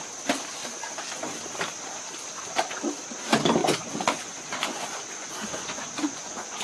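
Asian elephants feeding from plastic baskets: scattered clicks and rustles as their trunks rummage through the food, with a louder burst of rustling about three seconds in.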